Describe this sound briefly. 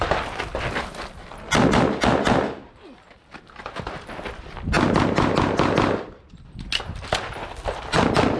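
Competition pistol fired in about six quick strings of several shots each, with short pauses between strings.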